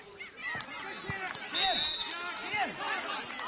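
Overlapping shouts of players and spectators, with a short, steady, high whistle blast from the referee's whistle about one and a half seconds in.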